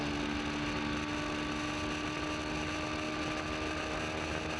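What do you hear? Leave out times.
Legends car's Yamaha 1250 cc four-cylinder motorcycle engine running hard, heard from inside the open cockpit under heavy road and wind noise. The engine note holds high and steady.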